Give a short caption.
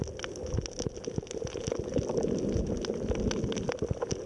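Muffled underwater noise picked up by a submerged camera: water gurgling and sloshing over a steady low rumble, swelling and ebbing.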